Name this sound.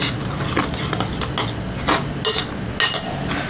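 spoon and bowl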